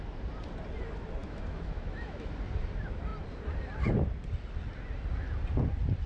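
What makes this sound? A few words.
wind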